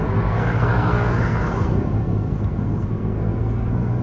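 Motorcycle engine running steadily while riding, a constant low drone, with a higher hiss that swells and fades in the first two seconds.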